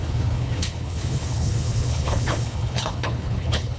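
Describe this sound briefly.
Scattered light metal clicks of a combination wrench working a rear suspension adjustment bolt during a wheel alignment, over a steady low shop hum.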